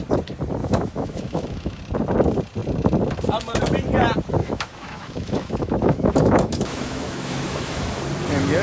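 A barracuda flopping on a fiberglass boat deck, giving irregular knocks and slaps, with some talk. About six and a half seconds in, this cuts to a Yamaha 250 four-stroke outboard running at speed, with rushing wake and wind on the microphone.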